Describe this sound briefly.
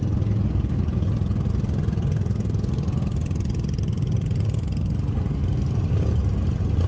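Small engines of several garden tractors running steadily as a line of them drives past.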